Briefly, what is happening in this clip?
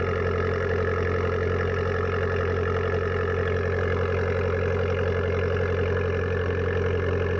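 Abarth 500's 1.4 turbo four-cylinder started from cold through a straight-piped exhaust with the back box deleted.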